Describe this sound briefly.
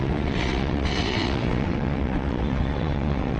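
Steady low rumble of distant city traffic heard from high above the street.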